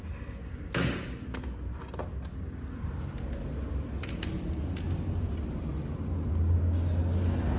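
A sliding glass window clicks sharply about half a second in, then gives a few lighter knocks as it is moved. Under it runs a steady low hum of highway traffic, which grows louder near the end.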